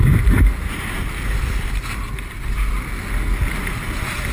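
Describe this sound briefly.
Skis hissing and scraping over packed snow on a fast downhill run.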